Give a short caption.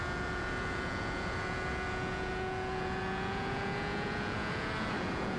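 Honda CBR600RR's inline-four engine running steadily under way, its note climbing slowly as the bike gains speed, with wind rush underneath.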